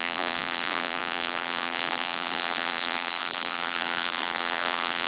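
Radio-controlled short-course trucks racing on a dirt track: a continuous rush of tyres and motors, with a high whine that rises and falls as the throttle changes. A couple of sharp knocks come at the start and about half a second in.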